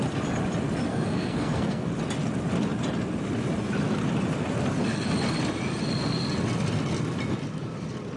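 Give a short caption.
Wooden railway goods wagons rolling along track: a steady rumble with clicking from the wheels.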